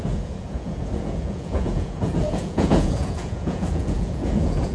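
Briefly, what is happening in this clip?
Running noise inside a JR Kyushu 813 series electric multiple unit's motor car: a steady low rumble with irregular wheel clicks over rail joints.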